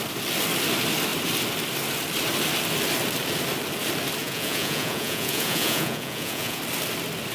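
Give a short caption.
Wind-driven rain from a passing severe thunderstorm beating on a vehicle, heard from inside the cab as a steady rushing noise.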